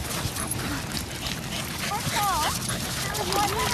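Dogs and people on a beach, heard at a distance: a few short rising-and-falling whines from a dog over faint background voices and outdoor noise.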